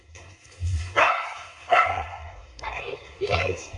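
A dachshund barking a few short barks, about a second apart.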